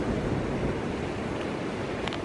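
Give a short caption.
Ocean surf washing against a rocky shore, with wind buffeting the microphone.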